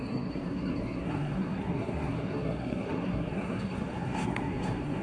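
Steady low machinery hum with faint high whining tones, and a single sharp click about four and a half seconds in.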